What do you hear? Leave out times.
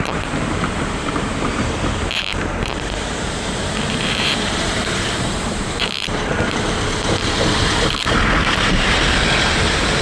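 Steady outdoor background noise with wind on the microphone. About half a dozen sharp, irregular clicks sit on top.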